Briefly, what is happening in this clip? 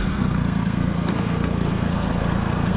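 Motorcycle engine running as the bike pulls up to a stop.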